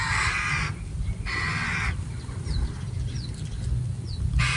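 Magpie chattering: three harsh, rattling bursts of under a second to about a second each, the last starting near the end, over a steady low rumble.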